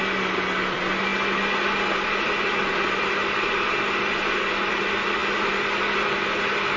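Kitchen blender running steadily, grinding onions and whole coriander seed into a purée.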